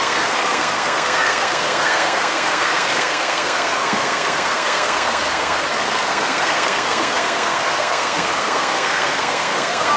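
Steady rushing of a fast-flowing flooded river's current.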